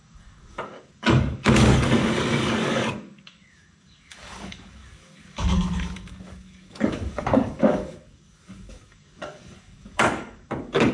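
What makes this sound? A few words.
cordless drill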